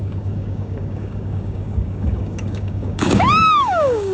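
A person jumps off the dock into the sea, hitting the water with a loud splash about three seconds in. A shout rises and then falls in pitch just after the splash.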